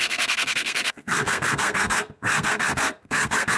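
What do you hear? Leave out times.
A sanding block rubbed rapidly back and forth along a rock-hard stick of dried skipjack (katsuobushi), giving a fast, rasping scrub.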